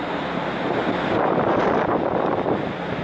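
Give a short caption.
Wind rushing over the microphone on the open deck of a moving ferry, mixed with the wash of the sea.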